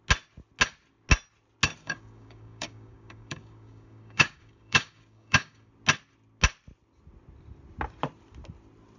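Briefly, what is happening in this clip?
Hand hammer striking a red-hot metal bar on the anvil face of a bench vise.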